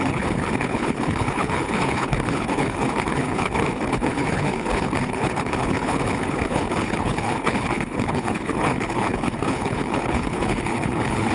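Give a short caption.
Turbine-powered unlimited hydroplane running at racing speed, heard from inside the cockpit: a loud, steady din of the Lycoming T55 turbine mixed with rushing wind and water.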